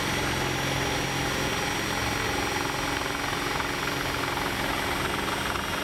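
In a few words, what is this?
cordless drill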